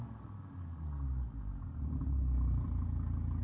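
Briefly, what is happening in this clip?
Audi TT RS 8J's turbocharged five-cylinder engine.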